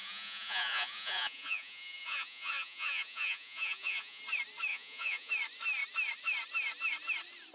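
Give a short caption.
Steel hatchet head rubbed by hand on fine abrasive paper with a steady scratching. After a short break, a narrow-belt power file grinds a spotted pattern into the polished steel in short repeated passes.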